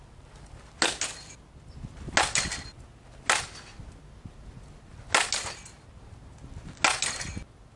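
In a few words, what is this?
softball bat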